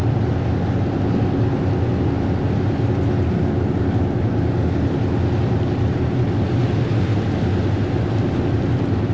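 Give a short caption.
Ferry engine running steadily at cruising speed, a constant low drone, with water rushing in the wake behind the stern.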